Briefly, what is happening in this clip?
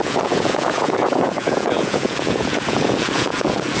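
Sailing yacht under way: a steady low engine hum beneath wind buffeting the microphone.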